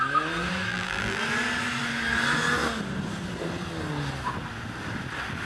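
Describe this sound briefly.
Mini Cooper S's four-cylinder engine revving hard as the car is driven around a tight course. The pitch climbs, holds.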